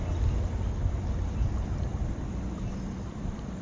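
Shallow river water flowing and rushing, with a strong low rumble underneath that eases off over the last couple of seconds.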